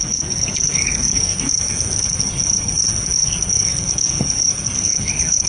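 Crickets chirring in the forest: a faint, steady, high-pitched trill that pulses rapidly, with a few faint short chirps over it.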